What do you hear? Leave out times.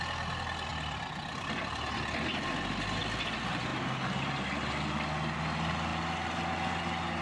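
John Deere 500C backhoe loader's engine running, its speed rising and falling as the machine drives across gravel and works the front loader.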